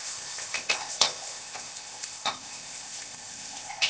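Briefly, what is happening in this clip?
Chopped shallots, chillies and curry leaves sizzling in hot oil in a coated kadai, with a wooden spatula stirring them and clicking and scraping against the pan: onions being sautéed.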